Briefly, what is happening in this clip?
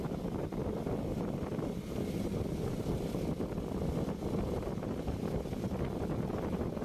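Steady rush of wind buffeting the microphone over the running of a motorcycle tricycle (motorcycle with sidecar) cruising at road speed.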